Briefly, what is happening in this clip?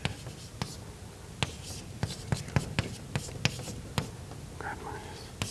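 Chalk on a blackboard while an equation is written: a run of short, irregular taps and scrapes as each stroke hits the board.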